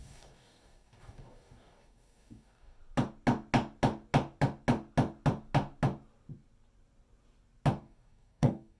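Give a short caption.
Claw hammer tapping the edge of an oak pallet-wood block on the wall, nudging it into level. One knock.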